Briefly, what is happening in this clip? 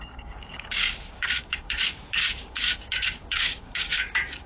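A metal hand tool striking over and over with a ringing clink.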